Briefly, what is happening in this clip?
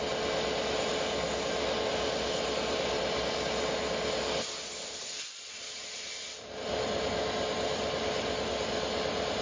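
Steady hiss of steam escaping from the standing Peppercorn A1 Pacific 'Tornado', with a steady hum under it.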